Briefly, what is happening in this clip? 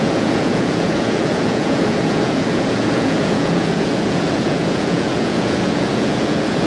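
Automatic marble spraying machine running: a loud, steady mechanical rush of the spray booth and roller conveyor, with a low hum under it.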